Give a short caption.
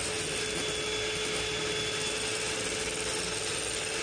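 Electric hand mixer running steadily, its beaters whipping cream in a glass bowl.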